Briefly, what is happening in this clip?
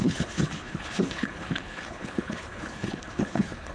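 Small fish dropping out of a cast net into a polystyrene box and flapping against it.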